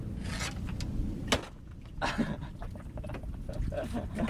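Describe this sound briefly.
A hooked fish splashing at the water's surface as it is played in, with several sharp splashes.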